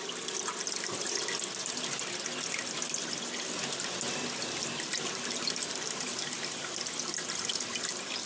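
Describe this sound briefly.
Water trickling and dripping steadily into a fish tank, with fine splashing throughout.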